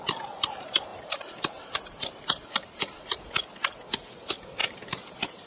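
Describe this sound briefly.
Chopping a hole through lake ice about two inches thick.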